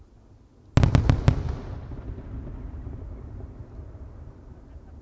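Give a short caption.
Aerial firework shells bursting.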